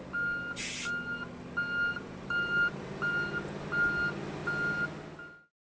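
A Tucker Snowcat's backup alarm beeps at one steady pitch, about nine times at an even pace, over the low running of its Chrysler 318 V8. The sound cuts off suddenly near the end.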